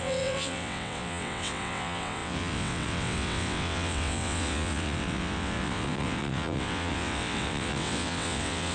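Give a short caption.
Trams running on street track amid road traffic. An articulated tram clatters over rail joints and points.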